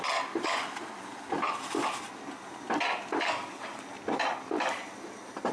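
Alpine coaster sled running down its metal rails, its wheels giving off sharp metallic clacks in pairs about every second and a half.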